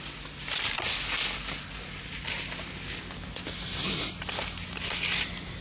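Green shoots snapped off grapevine trunks by hand during disbudding (ébourgeonnage), with leaves rustling: a handful of sharp snaps, three close together about half a second in and more spread out later.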